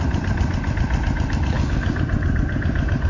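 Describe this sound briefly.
A small engine running steadily at a constant speed, without revving.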